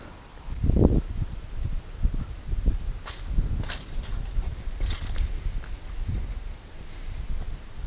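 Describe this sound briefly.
Irregular low thumps and rustles of a handheld camera being carried on a walk.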